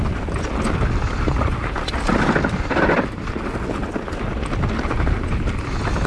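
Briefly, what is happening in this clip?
Downhill mountain bike ridden fast down a rough, dusty trail, heard through a GoPro's microphone: constant wind buffeting, with tyres rumbling and the bike rattling and knocking over the bumps.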